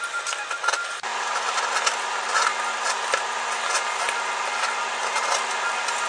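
Small hand gouge cutting feather lines into high-density urethane foam: a run of faint, quick scratching clicks as chips lift away. A steady hum comes in about a second in.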